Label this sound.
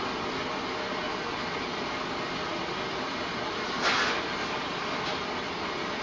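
industrial machinery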